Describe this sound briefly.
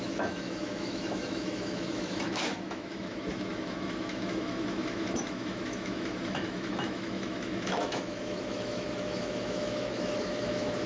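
Bore-honing machine running steadily, its hone spinning inside a bore of an aluminium Harley Evolution crankcase half as the case is worked back and forth on it, taking the bore out a little further to size. Several sharp clicks and knocks from the case against the tooling.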